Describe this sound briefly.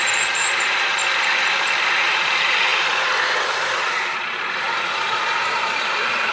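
Airsoft tank's motor.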